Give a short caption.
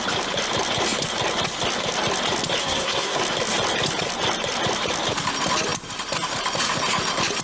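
Antique stationary gas engines running, a steady fast clatter of firing and mechanical clicking.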